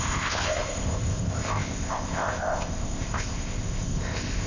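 Crickets trilling in one steady, high-pitched, slightly pulsing tone, with faint footsteps and a single sharp click about half a second in.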